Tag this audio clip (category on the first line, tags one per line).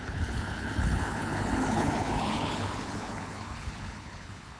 Sound effects > Vehicles
auto
car
city
field-recording
street
traffic